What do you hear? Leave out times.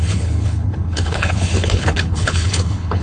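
Handling noise.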